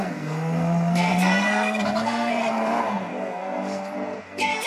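BMW E30 325i rally car's straight-six engine revving hard, its pitch climbing and dropping with throttle and gear changes, while the tyres slide on loose gravel.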